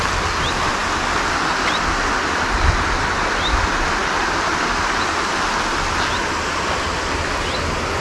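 Mountain stream water rushing steadily, with short high chirps repeating about once a second over it. A single sharp knock sounds near the end.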